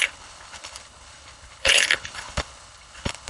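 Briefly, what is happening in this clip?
Scattered clicks and clatters of hand tools and small metal parts against a chainsaw's crankcase and the workbench as the saw is taken apart.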